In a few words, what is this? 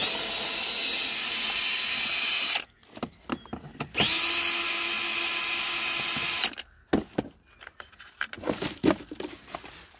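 power drill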